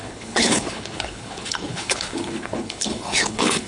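Mouth sounds of someone eating spoonfuls of thick yogurt. There are two short slurps, about half a second in and again near the end, with faint lip and spoon clicks between.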